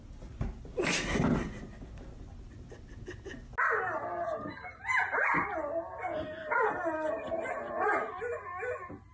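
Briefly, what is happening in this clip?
A puppy yipping and whining in a run of high, wavering calls.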